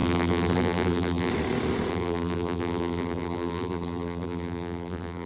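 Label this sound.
kart engine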